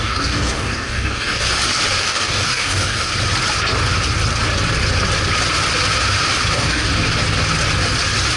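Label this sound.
live well water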